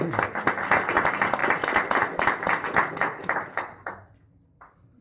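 A small audience applauding: dense hand clapping that dies away about four seconds in.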